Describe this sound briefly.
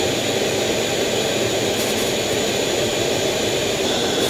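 F/A-18F Super Hornet's twin jet engines running steadily, heard from the cockpit as an even rush of noise with a high, steady whine over it.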